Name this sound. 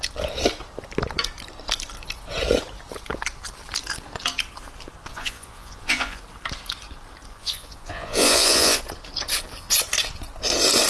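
eating noodles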